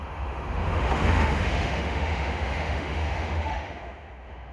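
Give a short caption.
TransPennine Express Class 802 passenger train passing at speed.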